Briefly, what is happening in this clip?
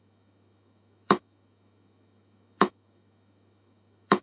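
Metronome ticking slowly and evenly.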